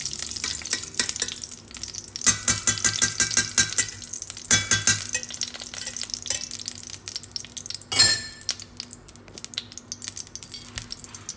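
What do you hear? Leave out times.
Lumps of ghee melting in hot ghee in a stainless steel frying pan, sizzling and crackling with scattered pops.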